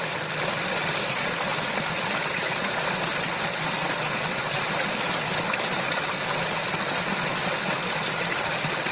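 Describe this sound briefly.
Steady rush of water from a small stream pouring over rocks.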